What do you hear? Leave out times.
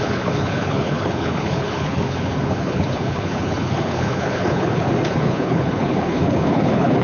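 Wengernalpbahn narrow-gauge electric rack-railway train running, heard from on board.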